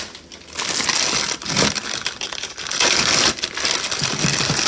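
Clear plastic bag crinkling as it is opened and handled, with two sharp clicks about a second apart from the metal watches and bracelets inside.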